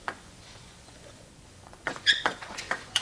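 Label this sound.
table tennis ball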